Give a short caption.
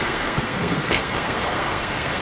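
Steady rain ambience.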